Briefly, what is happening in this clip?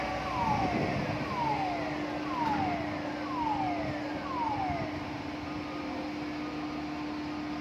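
Steady machinery hum of port cargo-handling equipment.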